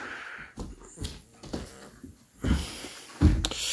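A few soft knocks and thumps as a person steps through a boat's walk-through windshield onto the carpeted cockpit floor, the loudest near the end.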